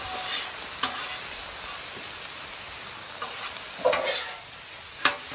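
Peas, carrots and diced onions sizzling steadily on a hot flat-top griddle, with the scrape and clack of metal spatulas on the plate as they are stirred: a few strokes about half a second in, and the loudest ones past the middle.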